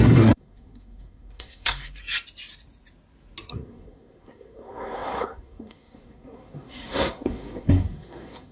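A loud steady mechanical whirr with a low hum cuts off abruptly under half a second in. Then scattered light clicks and clinks of metal chopsticks and a metal spoon against a ceramic bowl while eating, with a few soft swells between them.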